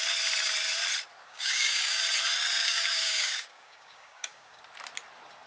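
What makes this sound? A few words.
spice grinder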